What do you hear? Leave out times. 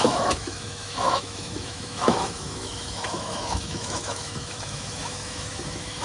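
Henry cylinder vacuum cleaner running as its hose nozzle works over a car's interior, a steady suction hiss broken by short knocks and rubs of the nozzle.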